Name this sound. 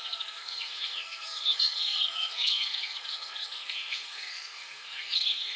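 bird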